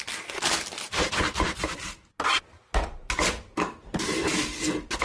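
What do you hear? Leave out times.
A knife slicing deep-fried tofu on a wooden board: a quick run of taps and cuts.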